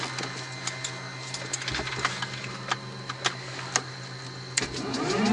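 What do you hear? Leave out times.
Cockpit toggle switches on a Bell 206B-3 JetRanger clicking one after another over a steady low hum during pre-start checks.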